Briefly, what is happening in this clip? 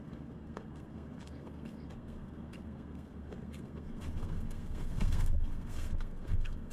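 Close-miked chewing of crispy fried chicken, with small wet mouth clicks and crunches.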